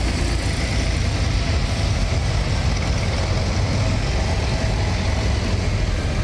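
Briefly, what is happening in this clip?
Tractor engines running steadily and loudly, a deep continuous rumble.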